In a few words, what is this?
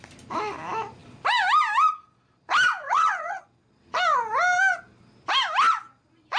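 dog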